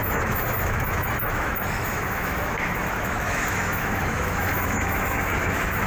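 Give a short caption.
Escalator running.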